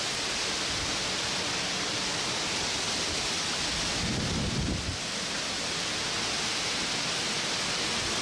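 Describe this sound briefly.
Hurricane wind and heavy rain: a steady loud rush of noise, with gusts buffeting the microphone in low rumbles.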